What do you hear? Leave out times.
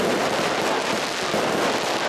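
Fireworks going off in a dense, unbroken barrage of rapid bangs and crackling.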